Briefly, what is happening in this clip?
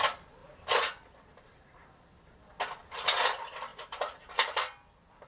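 Hand tools and metal parts clinking and clanking.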